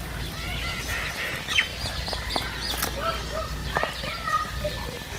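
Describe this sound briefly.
Birds chirping with short, high calls scattered through, over a steady low rumble.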